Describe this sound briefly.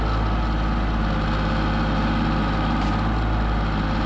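Tractor engine running steadily while powering a front-mounted hydraulic auger boring into soil.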